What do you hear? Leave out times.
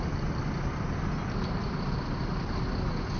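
Intercity coach bus's diesel engine running with a steady low rumble as the bus pulls away slowly.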